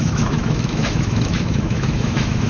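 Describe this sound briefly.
Outboard motor running steadily, driving a small boat under way.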